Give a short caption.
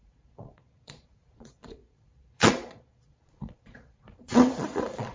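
Person straining to blow up a small rubber balloon.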